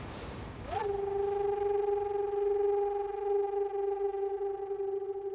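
Dramatic background score: a brief swish, then a single note slides up about half a second in and holds steady as a sustained tone.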